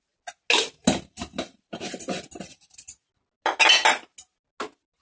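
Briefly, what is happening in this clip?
Kitchen clatter: a small spice jar being handled over the pan and a metal ladle knocking and scraping in a pan of thick dal soup. An irregular string of clinks and knocks.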